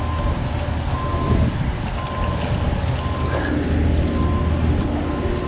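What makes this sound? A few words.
reversing alarm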